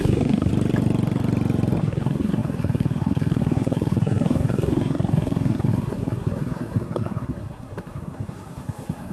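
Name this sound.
motorcycle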